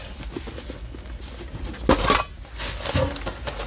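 Metal trading card tin being handled and opened: quiet rubbing, then one sharp metallic clank about two seconds in, followed by a few lighter clicks.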